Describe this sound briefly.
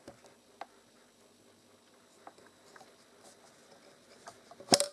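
Vintage Frister & Rossmann sewing machine stitching through cloth.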